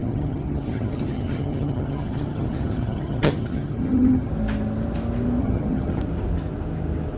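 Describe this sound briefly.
Bus diesel engine idling while the bus waits at a junction.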